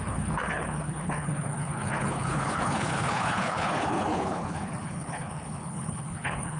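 Diesel switcher locomotive running steadily as it pulls loaded hopper cars, with a sharp wheel click over the rails now and then. A road vehicle passes close, swelling louder in the middle and fading again.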